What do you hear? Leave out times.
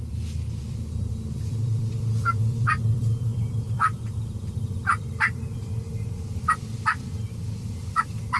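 Wild turkeys calling: scattered single clucks.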